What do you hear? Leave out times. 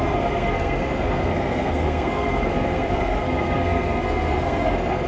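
X class diesel-electric locomotive's engine idling at a standstill: a steady deep rumble with a constant whine on top.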